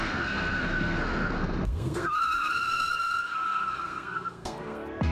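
Mercedes E55 AMG's rear tyres squealing in wheelspin, two long steady squeals with a short break between, while its supercharged V8 revs up underneath; the spinning tyres are smoking.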